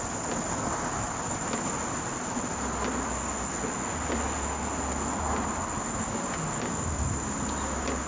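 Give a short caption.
Steady high-pitched drone of insects calling outdoors, the loudest sound throughout.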